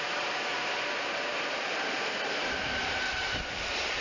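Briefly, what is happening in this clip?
BR Class 85 electric locomotive passing: a steady electrical roar with several whining tones. This is the loud equipment noise that earned the class the nickname "Roarers". It gives way to coaches rolling over rail joints and points with clicks and thumps, fading as the train moves away.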